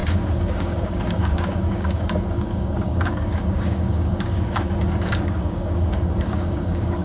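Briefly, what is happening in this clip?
Small scattered clicks and taps of hands handling a small DJI drone and working a precision screwdriver on its propeller screws, over a steady low hum.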